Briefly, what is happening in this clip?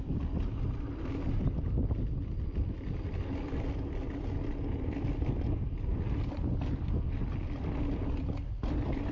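Wind rushing over the microphone with the rumble and rattle of a mountain bike rolling fast down a dirt bike-park trail.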